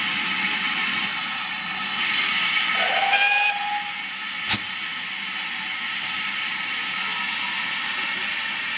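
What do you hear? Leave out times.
GWR Manor-class 4-6-0 steam locomotive hissing steadily with steam as it stands ready to depart.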